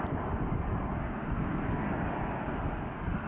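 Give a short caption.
Airbus A330 MRTT Voyager tanker's Rolls-Royce Trent 772B turbofans on final approach with gear down.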